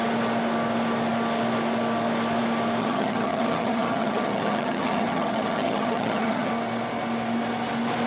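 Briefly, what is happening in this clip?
DeVlieg 4B-96 CNC jig mill running.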